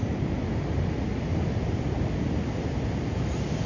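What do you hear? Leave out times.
Ocean surf breaking on the beach, a steady wash of waves, with wind buffeting the microphone.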